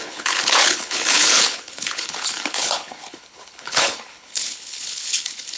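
Gift wrapping crinkling in irregular rustles as a heavy present is unwrapped by hand, loudest in the first two seconds, with another sharp rustle about four seconds in.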